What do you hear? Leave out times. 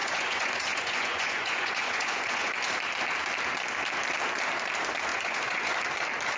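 Audience applause.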